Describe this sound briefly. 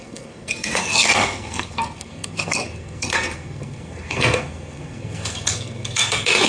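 Steel ladle scraping and clanking against the sides of an aluminium pressure cooker as mutton curry pieces are stirred.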